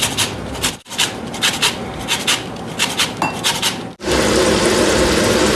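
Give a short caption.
Lemon zest being grated on a fine metal hand grater.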